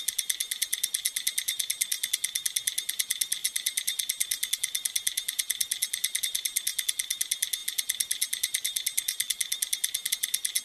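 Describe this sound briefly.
Mechanical stopwatch ticking: fast, evenly spaced, sharp high-pitched ticks in a steady unbroken rhythm.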